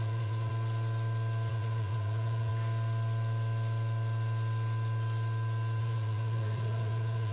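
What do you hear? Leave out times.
A machine running with a loud, steady low hum, several fixed tones above it and a hiss, unchanging throughout.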